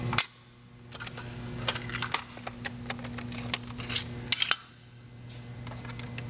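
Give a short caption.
Sharp plastic clicks and clacks of a portable cassette boombox being handled, its buttons pressed and tape loaded, over a steady low hum.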